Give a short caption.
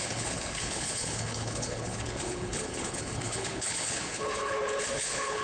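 Metal casket trolley rolling over a concrete floor, its casters giving a steady rumble and rattle.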